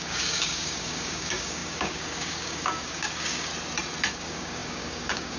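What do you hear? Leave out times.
Ground beef sizzling in a stainless steel skillet, with a metal spatula scraping and clacking against the pan at irregular moments as the meat is stirred and broken up.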